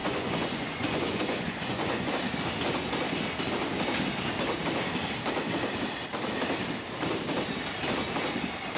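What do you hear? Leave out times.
Long container freight train passing at speed, its wheels clattering over the rail joints in a rapid, unbroken run of knocks, the joint sound.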